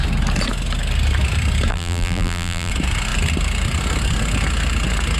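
Wind rumbling on the microphone, with scattered, irregular light clicks and taps from a bicycle being walked on foot.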